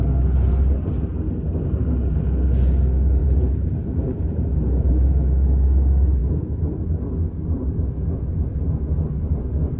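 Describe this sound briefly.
Cabin noise of a city bus on the move: a steady low rumble of road and drivetrain, with a faint whine that rises in pitch a couple of times as the bus picks up speed.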